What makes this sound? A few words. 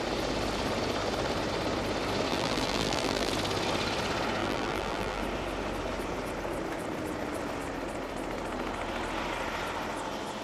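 helicopter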